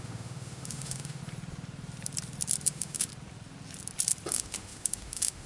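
Wet nylon cast net and mud being handled by hand, making irregular crackling, squishing clicks that come in quick clusters in the second half.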